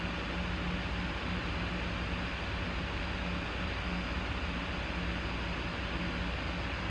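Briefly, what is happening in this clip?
Steady low background hiss with a constant low hum and no distinct events: room tone.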